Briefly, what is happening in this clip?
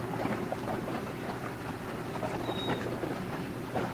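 A large container ship passing close: a steady low engine drone under the crackling wash of its bow wave on the water.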